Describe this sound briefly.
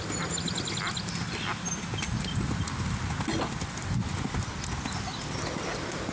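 Horse's hooves thudding on a sand arena under a rider.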